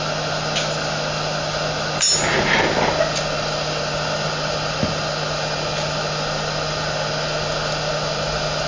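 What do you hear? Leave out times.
Tools and parts knocked and set down on a workbench.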